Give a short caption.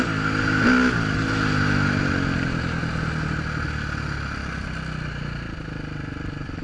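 KTM dirt bike engine pulling hard as it accelerates.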